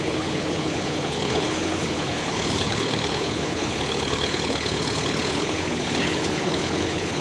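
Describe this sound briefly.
Backhoe loader's diesel engine running steadily, with a few faint knocks.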